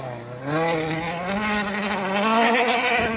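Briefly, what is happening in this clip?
World Rally Cars' 1.6-litre turbocharged four-cylinder engines at full attack on gravel, several cars in turn.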